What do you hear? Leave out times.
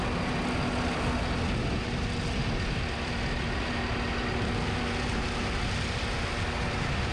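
Massey Ferguson 5S 145 tractor's 4.4-litre four-cylinder diesel running steadily under work.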